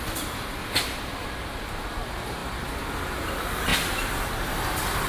walking in the Street, Traffic noise
Taipei City, Taiwan